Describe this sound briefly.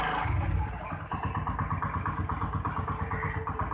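Atlas Honda CD 70's small single-cylinder four-stroke engine running at the bike's side.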